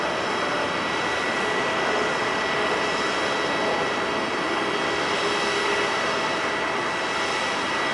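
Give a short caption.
Boeing 777-300ER's GE90-115B turbofan engines running at taxi power as the airliner taxis.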